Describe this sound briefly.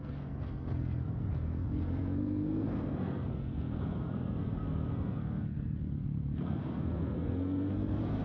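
Honda CRF230F trail bike's air-cooled single-cylinder four-stroke engine running under way on a dirt road, its revs rising again and again through the gears.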